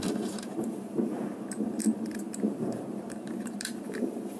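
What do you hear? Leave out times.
Small screwdriver turning the screw of a plastic three-pin plug, with irregular sharp clicks and scrapes of metal on screw and plastic as the plug body is closed and tightened.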